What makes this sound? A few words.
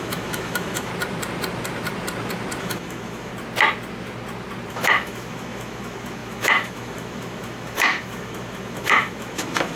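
kitchen timer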